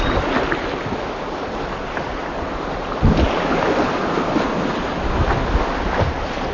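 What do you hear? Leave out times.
River water rushing and waves splashing against the Esquif Pocket Canyon solo canoe as it runs a riffle, with paddle strokes and wind buffeting the microphone.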